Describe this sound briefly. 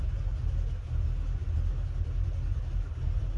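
A Birchwood 22 river cruiser's engine running steadily at low cruising speed, a constant low drone heard from inside the cabin.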